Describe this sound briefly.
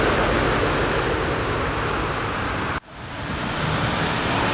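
Heavy trucks driving past on a busy road, their engines and tyres swelling in level as each goes by, in four short sections that break off suddenly.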